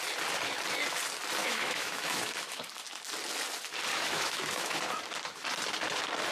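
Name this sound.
plastic bag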